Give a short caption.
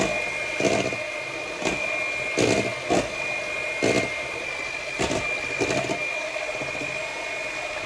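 Zelmer electric hand mixer running at a steady speed, its beaters whisking a liquid egg, milk and butter mixture in a metal bowl, with irregular clicks as the beaters knock the bowl.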